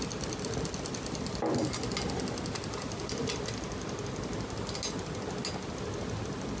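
Mostly near silence, with a soft knock about one and a half seconds in and a few faint clicks and ticks after it as the thin aluminium parts of a weather vane kit are handled.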